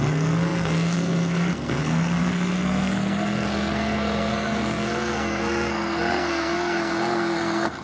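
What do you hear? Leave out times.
Mud truck's engine revving hard while driving through a mud bog.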